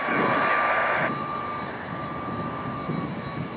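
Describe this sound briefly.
Steady high turbine whine from a parked Airbus A300B4-203 freighter, over a rushing rumble.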